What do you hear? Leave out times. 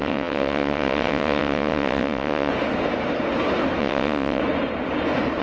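Container freight train hauled by a WAG9 electric locomotive rolling across a steel girder bridge: a steady, loud rumble and clatter of wagon wheels on the rails.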